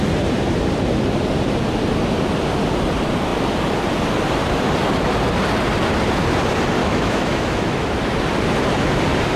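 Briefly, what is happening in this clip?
Ocean surf breaking and washing up a sandy beach: a steady rushing that swells and eases with the waves, with wind on the microphone.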